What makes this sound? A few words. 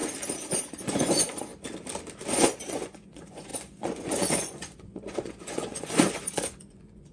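hand tools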